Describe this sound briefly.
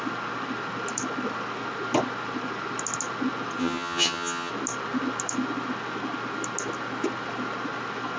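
Scattered faint clicks from operating a computer while working in the software.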